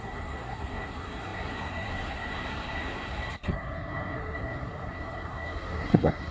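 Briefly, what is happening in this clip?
Airbus A320-family twin-jet's engines at takeoff power during the takeoff roll. A steady high whine sits over a broad rumble that grows louder as the jet accelerates.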